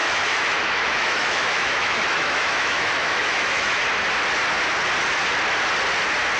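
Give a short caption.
Studio audience applauding, a dense and steady clapping.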